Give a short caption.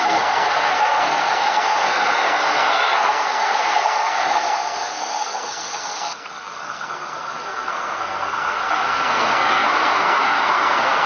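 Keikyu electric commuter trains running past: the rumble of wheels on the rails with a steady whine.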